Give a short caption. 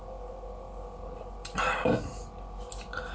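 Beer sipped from a stemmed glass.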